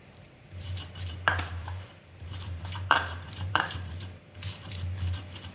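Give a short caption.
Stone pestle grinding red chillies and salt in a stone mortar (Indonesian cobek and ulekan).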